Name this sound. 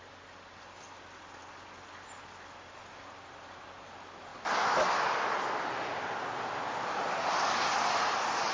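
road traffic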